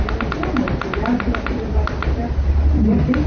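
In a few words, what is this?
clicks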